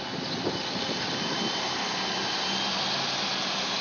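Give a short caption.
City bus engine running as the bus pulls away.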